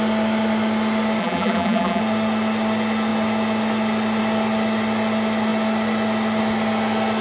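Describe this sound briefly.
Hot-air popcorn maker running to roast coffee beans: its blower motor gives a steady hum under a rush of hot air.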